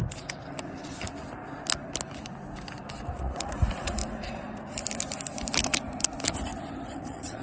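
Clear plastic sleeve crinkling and scraping against a hard plastic graded-card slab as it is handled and slid out, a run of sharp crackles that is busiest in the middle, over a steady background hiss.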